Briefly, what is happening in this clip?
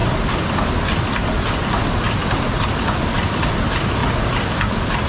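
Water rushing hard through the wheel pit of a water-powered sawmill, a loud steady gush, with the mill's drive machinery clattering over it.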